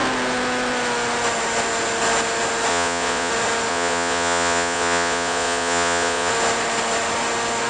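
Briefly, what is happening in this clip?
Electric motor and propeller of a flying-wing RC plane running steadily in flight, a constant pitched drone that shifts pitch a few times as the throttle changes, over a strong steady hiss.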